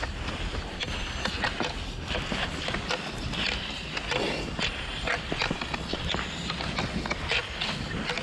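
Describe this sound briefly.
Classic cross-country skis (Fischer Twin Skin) scraping and sliding over thin, trampled snow.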